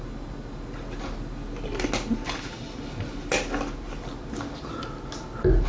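A few sharp clicks and a louder, dull knock near the end: small handling noises at a desk or table.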